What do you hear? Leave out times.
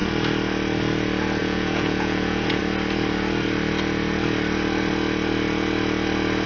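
Backhoe's engine running steadily as it powers the hydraulic boom and bucket digging into rocky dirt.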